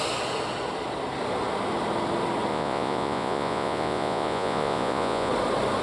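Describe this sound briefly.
Two-car diesel railcar idling.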